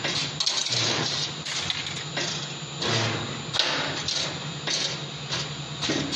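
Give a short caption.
Automatic CNC wire bending machine with a butt spot welder running through its cycle: frequent short rushes of air from its pneumatic cylinders and sharp mechanical clacks over a steady low hum.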